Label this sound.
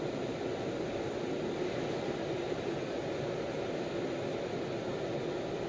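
jet aircraft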